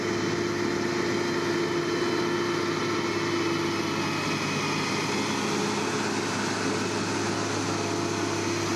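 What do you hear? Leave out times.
Diesel engine of heavy road-building machinery running steadily.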